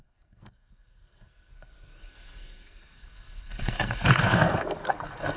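Seawater lapping and splashing at the surface, growing louder, then a loud rushing wash about three and a half seconds in as a wave breaks over the camera.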